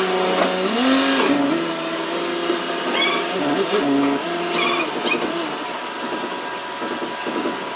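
Mercedes ML SUV engine running as the car is driven slowly up into a paint booth, its pitch rising briefly about a second in, then settling to a steady hum.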